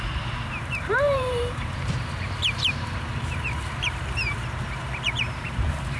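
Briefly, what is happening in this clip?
Young chickens peeping.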